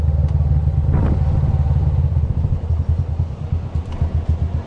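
Motorcycle tricycle's engine running on the move. About halfway through, the throttle eases off and the exhaust breaks into separate, uneven putts as the machine slows down.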